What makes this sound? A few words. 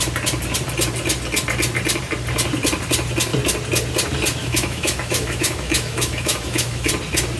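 spray bottle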